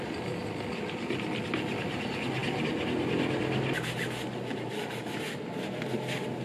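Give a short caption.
Rapid back-and-forth rubbing of a small grey abrasive pad along the cut edges of tan leather pieces, smoothing the edges.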